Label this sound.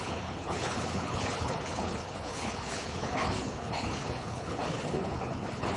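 train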